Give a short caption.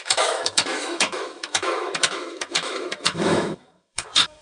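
Small neodymium magnet balls clicking sharply as they snap together, in quick runs of single clicks, between stretches of softer rattling as slabs of balls are slid and pressed into place on a tabletop.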